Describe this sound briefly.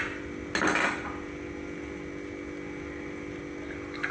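A raw egg being cracked open.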